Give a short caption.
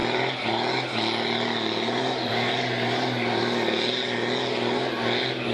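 John Deere farm tractor's diesel engine running hard under full load, pulling a weight sled and pouring black smoke.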